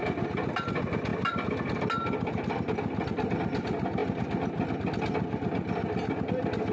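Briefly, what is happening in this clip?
An engine running steadily, with rapid even firing.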